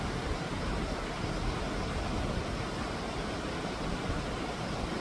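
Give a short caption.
Shallow mountain stream running over rocks: a steady rush of water.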